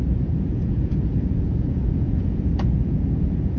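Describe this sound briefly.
Steady low rumble of an airliner cabin in flight, from engine and airflow noise while the plane is still climbing.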